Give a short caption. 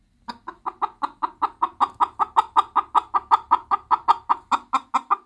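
Bantam hen clucking.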